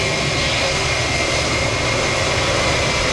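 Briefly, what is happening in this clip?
Airbus A330 jet airliner on final approach, its engines a steady noise that holds at one level throughout.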